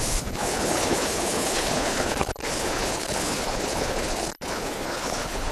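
Sea surf washing onto a beach, a steady rushing noise with some wind on the microphone. It cuts out for a split second twice, near the middle and again about a second later.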